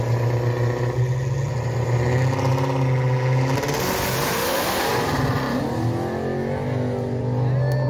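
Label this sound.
car engine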